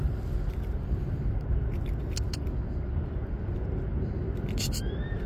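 Steady low outdoor rumble, with a few short sharp clicks about two and a half seconds in and again near five seconds.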